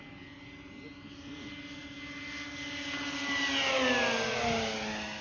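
Electric RC model warbird airplane making a low flyby: its motor and propeller whine builds steadily, is loudest about three and a half seconds in, then drops in pitch as it passes and moves away.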